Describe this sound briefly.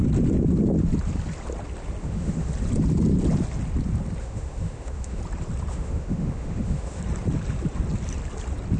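Small sea waves washing in over a rocky shoreline, with gusts of wind rumbling on the microphone.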